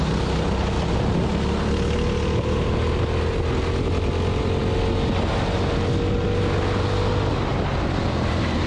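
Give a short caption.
A racing go-kart engine heard on board, its pitch climbing and dropping again and again as the kart accelerates out of corners and lifts off into them. Under it runs a steady hiss.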